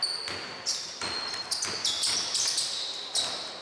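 A basketball being dribbled on an indoor court, bouncing about every half second, with sneakers squeaking sharply on the floor in short high squeals.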